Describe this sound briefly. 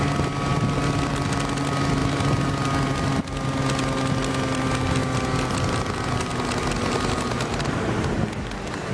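Aprilia SR50's 50cc two-stroke engine running at a fairly steady speed while riding, with wind noise on the microphone.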